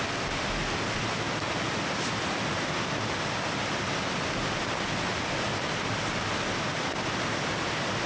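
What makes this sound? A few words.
rain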